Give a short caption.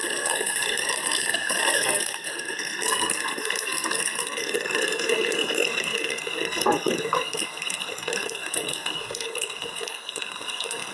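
Hail falling.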